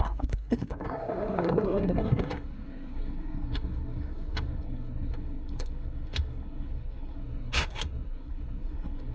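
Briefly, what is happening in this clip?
Metallic clicks and clacks of an M1 Garand's action being worked by hand as the rifle is unloaded.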